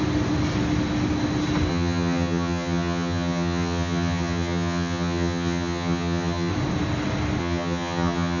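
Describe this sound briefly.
Steady whir and hum of a running PET sheet extrusion line, its motors and fans going together.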